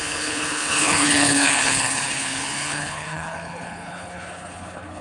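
Engine of a radio-controlled model airplane on a low fly-by. The buzzing swells to its loudest about one and a half seconds in, then drops in pitch and fades as the plane passes and climbs away.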